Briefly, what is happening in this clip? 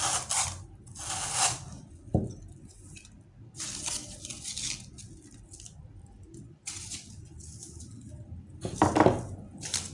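Knife cutting and scraping through green floral foam in a series of short, noisy strokes.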